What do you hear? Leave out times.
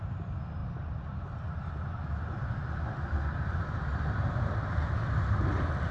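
A tram passing on its rails.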